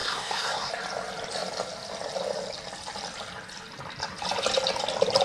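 Milk pouring from a carton into a Thermomix TM6's stainless-steel mixing bowl: a faint, steady trickle that grows a little louder near the end.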